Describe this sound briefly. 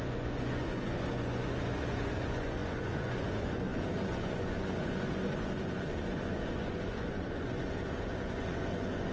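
Honda GXH50 single-cylinder four-stroke kart engine running hard at racing speed, heard up close on board the kart. Its pitch rises and falls as the kart accelerates and backs off through the corners.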